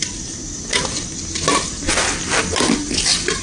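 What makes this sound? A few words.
ball hits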